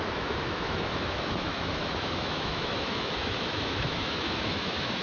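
Steady rush of falling water from a waterfall: an even, unbroken hiss.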